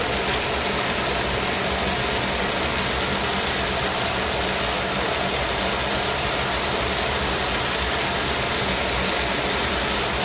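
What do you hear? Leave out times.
Cabbage, carrot and shimeji mushrooms sizzling steadily in a stainless steel pan, with a few small pops.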